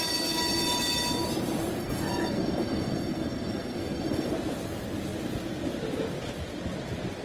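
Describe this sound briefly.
Covered hopper car rolling slowly on the track.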